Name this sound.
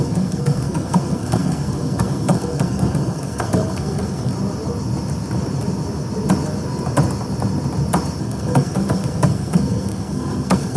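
keyboard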